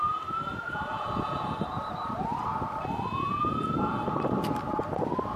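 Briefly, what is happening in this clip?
Fire engine sirens wailing.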